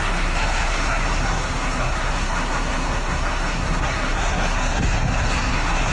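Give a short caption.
Diesel engine of a heavily loaded three-axle cargo truck running steadily at low speed as the truck crawls forward, its wheels rolling over loose wooden planks.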